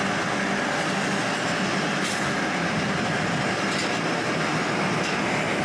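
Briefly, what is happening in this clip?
Steady mechanical rumble of heavy diesel trucks running, among them the wrecker working its crane boom, with a few faint metallic clicks.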